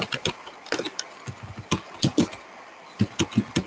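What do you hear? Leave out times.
Typing on a computer keyboard: irregular keystrokes in short runs.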